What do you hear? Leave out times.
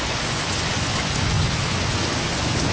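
Steady rain falling, with rolls of thunder that swell and fade several times.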